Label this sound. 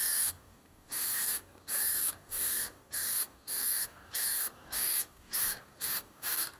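spray can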